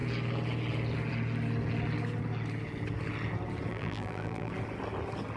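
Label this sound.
engine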